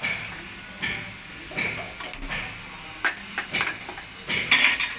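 Kitchen utensils and dishes clinking and knocking, a string of short, sharp clicks at irregular intervals, with a quicker, louder cluster near the end.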